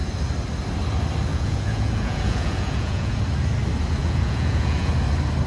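City street traffic at a busy intersection: a steady low rumble of cars and road noise.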